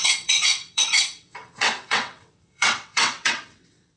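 Metal spoon clinking and scraping against a ceramic plate and a frying pan as chopped onion is scraped into the pan and stirred: a run of sharp clinks with short ringing, in quick clusters with brief pauses.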